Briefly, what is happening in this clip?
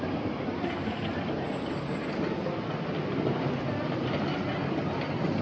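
Steady background noise of a large, busy store: a continuous rumbling hum with indistinct voices mixed in.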